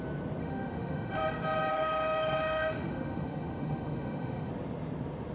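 ČKD Tatra RT8D5M light-rail car running with a steady rumble. A train horn gives a brief toot at the start, then sounds again about one and a half seconds in and holds for about a second and a half.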